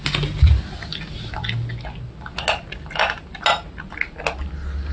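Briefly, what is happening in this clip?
Shih Tzu eating dry kibble from a stainless steel bowl: irregular crunching and chewing, with sharp clinks against the metal bowl that come in busy spells.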